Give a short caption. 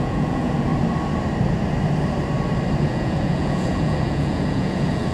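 Odakyu 3000 series electric commuter train pulling into the station and braking to a stop.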